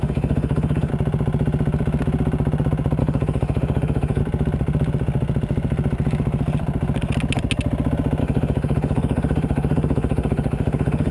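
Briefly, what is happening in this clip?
Yamaha dirt bike engine running at a steady, even pace as it is ridden over rough ground.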